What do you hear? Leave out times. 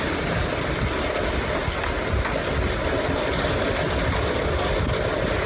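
Engine of a rail-cum-road truck with hi-rail guide wheels running steadily as it travels slowly along the rails, a low continuous rumble.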